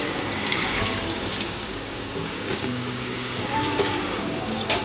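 Cabbage cooking water poured from a steel bowl into a kadai of sauce, a steady pouring and splashing of liquid.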